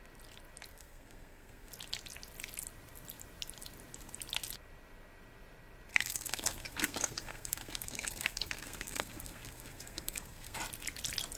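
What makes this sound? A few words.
chewing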